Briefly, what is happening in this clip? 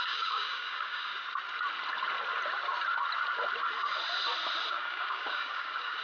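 Underwater sound of scuba diving.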